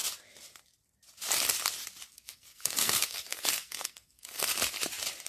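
Small plastic bags of round resin diamond-painting drills being handled, the plastic crinkling in several short irregular bursts.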